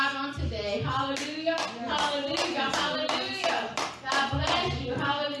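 Hands clapping in a steady beat, about three claps a second, starting about one and a half seconds in and stopping about a second before the end, along with a woman's singing voice.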